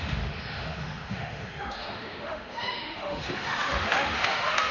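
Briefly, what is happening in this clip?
A basketball bouncing on a hardwood gym floor as players dribble and run, with sneakers squeaking and spectators talking in the echoing gym.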